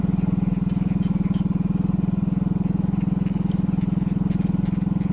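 Small motorcycle engine running steadily at an even cruising speed, its exhaust pulses a constant low drone.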